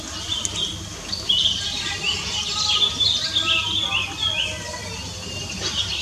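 Birds chirping in quick, high-pitched notes over a steady outdoor background hum, the chirps busiest through the middle.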